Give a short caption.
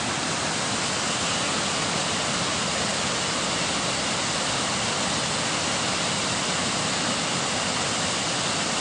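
Steady rush of water pouring through a weir and running down a shallow, rippling stream.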